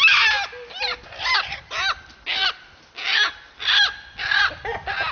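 Bantam chickens calling: about a dozen short calls, each rising and falling in pitch, in quick irregular succession.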